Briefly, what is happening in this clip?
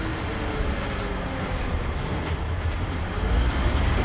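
MCW Metrobus running on its Cummins ISC Euro IV diesel engine: a steady low drone with faint whines sliding down in pitch.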